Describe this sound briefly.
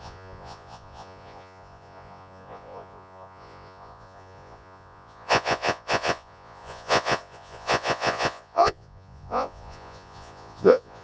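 Airsoft guns firing in several short bursts of rapid clicks, with single shots between them.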